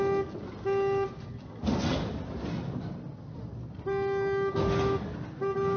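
A car horn sounding two short beeps, then long held blasts, while two loud crashes of vehicles colliding come about one and a half seconds in and about four and a half seconds in.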